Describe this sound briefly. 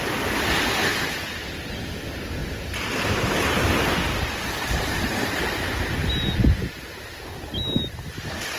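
Small surf breaking and washing up the beach.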